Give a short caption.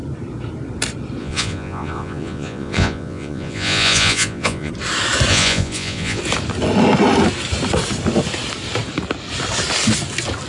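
Keys tapping on a Chromebook laptop keyboard in irregular clicks, a few of them louder.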